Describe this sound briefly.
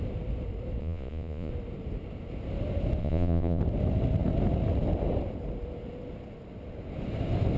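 Wind buffeting the microphone of a paraglider pilot's camera in flight.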